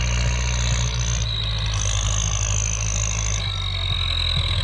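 Kubota tractor's diesel engine running steadily, with a thin high-pitched whine above it that drops in pitch about three and a half seconds in.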